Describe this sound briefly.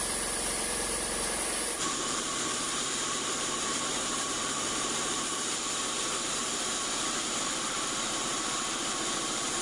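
Sawmill band saw running steadily while cutting through old acacia timber.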